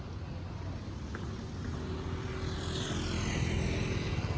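Low engine rumble of passing traffic that grows louder about two seconds in, with a faint falling whine as something goes by.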